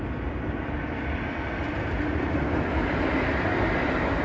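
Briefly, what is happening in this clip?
Motor vehicle noise.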